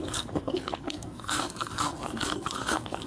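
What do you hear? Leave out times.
Close-miked eating: crispy fried chicken nuggets and french fries dipped in cheese sauce, bitten and chewed in a steady run of crunches.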